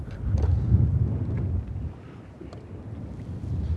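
Low, uneven rumble of wind and waves around a fishing boat rocking on open water, louder in the first two seconds and then easing off, with a few faint clicks.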